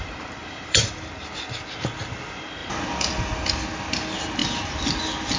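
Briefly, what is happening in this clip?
Heavy knife chopping through goat legs, bone and all, onto a wooden log chopping block.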